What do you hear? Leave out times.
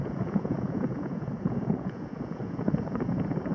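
Sea surf washing over rocks, a steady rush of waves, with wind buffeting the microphone.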